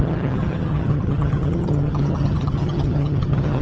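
Motorbike running while being ridden, with a heavy low rumble of engine, road and wind on the microphone, and a patter of small clicks or rattles through the middle.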